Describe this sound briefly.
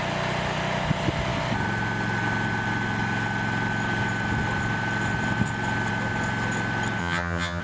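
Flux-cored wire-feed welding arc crackling and hissing steadily as a bead is run on structural steel.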